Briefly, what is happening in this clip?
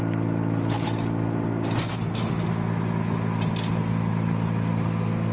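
The naturally aspirated two-rotor 13B rotary engine of a 1987 Mazda RX-7 with headers and straight pipes, heard from inside the cabin while cruising at steady speed. Its note holds steady.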